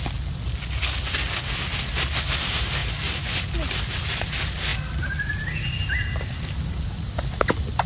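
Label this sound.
forest ambience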